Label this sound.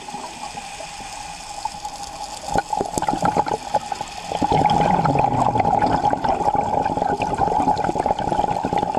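scuba bubbles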